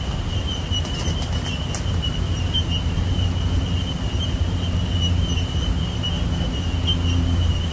soirée chez kakouc le tisaneur au bout du monde
Reunion, 3 October 2010, 12:30